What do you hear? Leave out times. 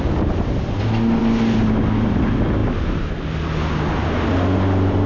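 Baysport 600 Offshore boat's engine running under way, its pitch rising and falling again and again as the throttle is worked through breaking waves on a bar crossing, with wind and rushing water around the hull.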